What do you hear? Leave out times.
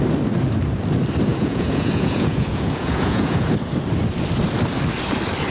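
Wind blowing across the camera microphone: a continuous low rumble with patches of hiss that come and go.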